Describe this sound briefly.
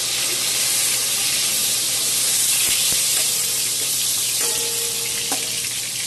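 Hot oil sizzling in a kadhai as fried tomato halves are lifted out with a ladle: a steady hiss, with a few faint clicks of the ladle.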